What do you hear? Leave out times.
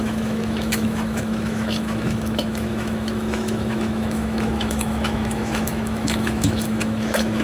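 Close-up eating sounds: crisp bites and chewing of a deep-fried samosa, with many short crackles scattered throughout. A steady low hum runs underneath.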